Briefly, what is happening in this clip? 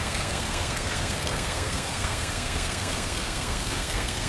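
Steady hiss of freezing rain falling on ice-coated trees and ground during an ice storm.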